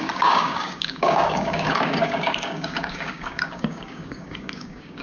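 Juice being poured from a plastic pitcher into a plastic cup: two pours about a second apart, each trailing off, then a light knock about three and a half seconds in.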